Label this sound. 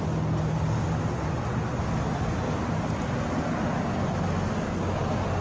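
motorcycle engine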